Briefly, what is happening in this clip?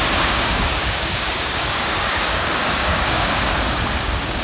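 Small sea waves breaking and washing up a sandy shore.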